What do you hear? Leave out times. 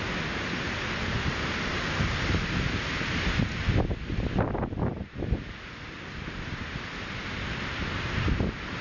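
Strong wind rushing through spruce treetops in gusts that swell and ease, with brief lulls, and wind buffeting the microphone with a low rumble.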